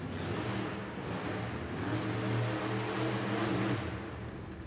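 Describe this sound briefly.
Monster truck engines revving hard, their pitch climbing and falling with the throttle, with several loud surges as the trucks accelerate and jump.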